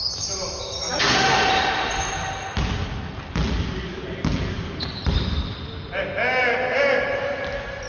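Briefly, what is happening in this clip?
Basketball bouncing repeatedly on a hardwood gym floor during a game, with players' shouts and calls. It all echoes around a large sports hall.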